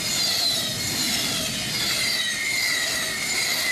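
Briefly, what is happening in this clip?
Train approaching and passing at speed.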